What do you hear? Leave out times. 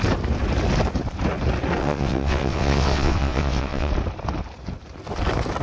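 Strong gusty wind buffeting the microphone, with driving rain.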